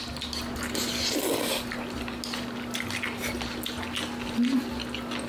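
Close-miked eating sounds of jjajangmyeon: chewing with scattered small clicks of utensils on dishes, over a steady low hum.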